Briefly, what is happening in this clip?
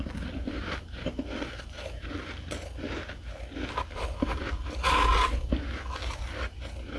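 Metal spoon scraping and scooping through a tray of dry, flaky freezer frost.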